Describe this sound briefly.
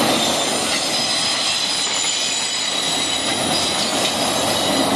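Enclosed autorack freight cars of a long Norfolk Southern mixed freight rolling past at close range on a climbing grade. The steel wheels squeal in several steady high tones over a continuous rumble, with an occasional wheel clack.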